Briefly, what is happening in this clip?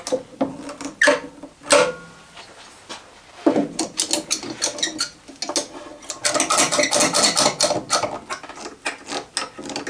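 Metal bar clamps being fitted and tightened to fix a log onto a wooden bandsaw sled: a string of clicks, knocks and rattles.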